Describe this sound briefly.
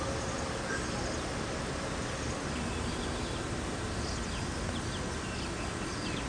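Outdoor ambience.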